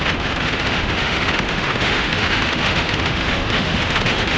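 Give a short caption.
Mountain bike tyres rolling over a loose gravel track: a steady crunch of stones full of small crackles, with a low rumble of wind on the microphone.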